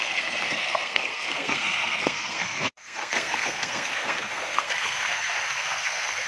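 Steady stream of water gushing from the open end of an irrigation pipe and splashing onto the ground. The sound breaks off for an instant about two and a half seconds in.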